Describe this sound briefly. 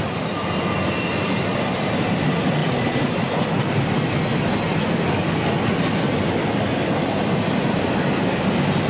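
Canadian National freight train passing on the mainline.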